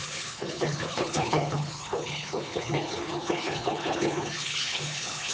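Wooden spoon stirring and scraping a thick tomato-and-spice masala around an aluminium pot in a quick run of strokes, with the masala bubbling in its oil.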